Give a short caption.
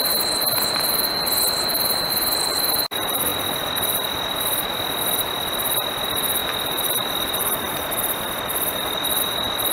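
Crickets and other night insects calling.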